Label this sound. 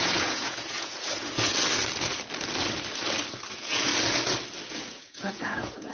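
plastic wrapping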